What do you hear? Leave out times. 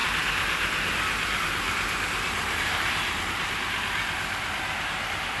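A bus's rear-mounted diesel engine idling steadily with its engine cover open.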